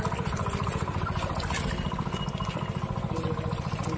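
An engine running steadily, a low, rapid, even chugging.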